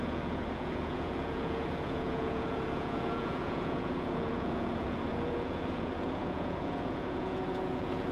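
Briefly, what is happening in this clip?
Liebherr R950 SME crawler excavator working: its engine and hydraulics run steadily, with the engine note shifting as it swings and digs while loading soil and stones into a Volvo articulated dumper standing by with its engine running.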